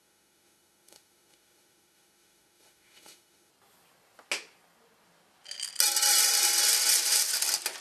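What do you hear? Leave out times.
Dry chickpeas poured from a clay bowl into an enamel basin.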